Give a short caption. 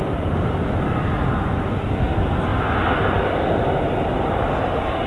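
Boeing 737-600 jet airliner on final approach, its CFM56 turbofans heard as a steady rumble and hiss that swells and fades slightly.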